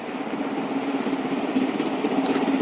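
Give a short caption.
LMS Princess Coronation Class Pacific steam locomotive 'Duchess of Sutherland' hauling a train past at speed.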